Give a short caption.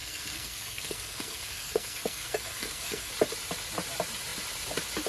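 Food sizzling as it fries in a pan, with a utensil stirring and knocking against the pan many times.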